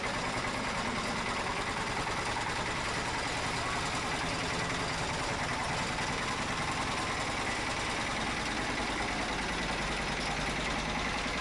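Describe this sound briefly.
Small tractor's engine running steadily close by, with an even, fast beat.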